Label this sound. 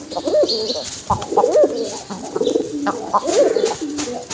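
pigeon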